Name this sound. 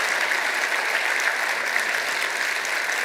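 audience applause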